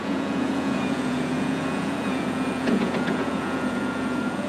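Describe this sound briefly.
Liebherr R 984C hydraulic excavator working: its diesel engine runs steadily under load, with hydraulic whines that rise and fall in pitch as the boom, arm and bucket move.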